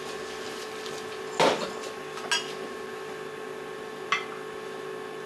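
Clinks and knocks of metal and glass barware being handled and set down on a bar counter: two light clicks near the start, one loud knock with a short ring about one and a half seconds in, and two fainter clicks later, over a steady faint hum.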